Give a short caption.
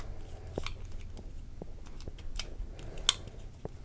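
Sig Sauer 1911-22 pistol worked by hand: a string of short, sharp metallic clicks and scrapes from its slide and parts, spaced irregularly, over a low steady hum.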